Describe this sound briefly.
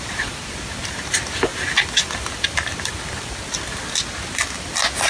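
Alphabet sticker sheet and its paper backing being handled as letter stickers are peeled off.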